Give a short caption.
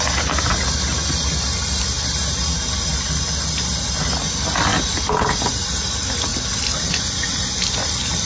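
Tap water running steadily into a bathroom sink, splashing over hands in rubber scrubbing gloves that hold a bar of soap under the stream. There are two sharp clicks.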